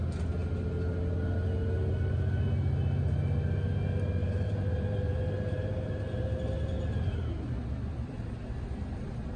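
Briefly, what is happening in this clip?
City bus engine and transmission.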